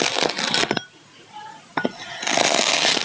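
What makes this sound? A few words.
kinetic sand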